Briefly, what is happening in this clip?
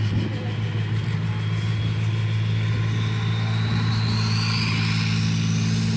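A Volvo FH truck's diesel engine runs hard under load, pulling a weight-transfer sled.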